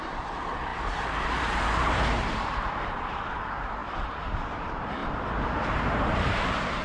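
Two cars passing one after the other, their road noise swelling to a peak about two seconds in and again about six and a half seconds in.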